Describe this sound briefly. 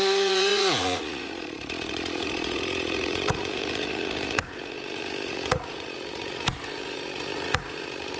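Chainsaw cutting steadily under load through a Norfolk pine trunk.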